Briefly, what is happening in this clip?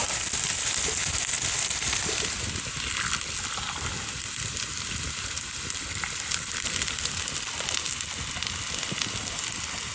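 Chopped onions frying in a pan on a grill over a wood fire, sizzling steadily with scattered small pops and crackles.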